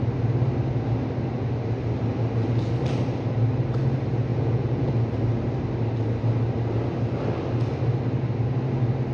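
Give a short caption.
Steady low hum of a ceiling-mounted cold-room cooling unit running, with a few faint ticks now and then.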